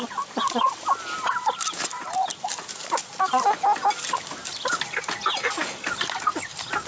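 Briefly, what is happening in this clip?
Hens clucking while they feed.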